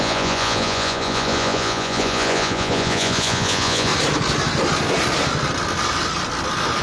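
Popcorn kernels popping in a popcorn machine's stainless steel kettle: a run of about ten sharp, irregular pops in the middle, over a steady hum of street traffic.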